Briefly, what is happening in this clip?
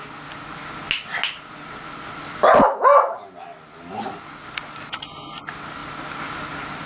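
Beagle barking.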